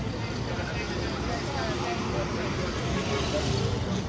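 Busy road traffic, with minibuses and cars running past, under a steady babble of many people's voices.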